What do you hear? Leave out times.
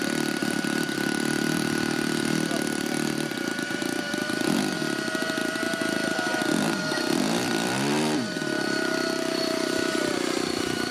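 A radio-controlled model helicopter's small combustion engine and rotor running steadily at a high pitch.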